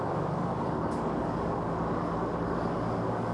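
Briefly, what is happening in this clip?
KiHa 100 diesel railcar's engine powering up as the train pulls away from a standstill.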